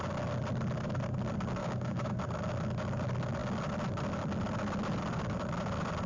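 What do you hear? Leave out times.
Quad bike (ATV) engine running loud and steady while riding along a dirt track, heard from on board.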